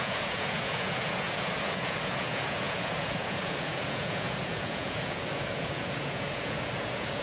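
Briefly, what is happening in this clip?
Heavy farm machinery running steadily: combine and tractor engines working through the corn harvest.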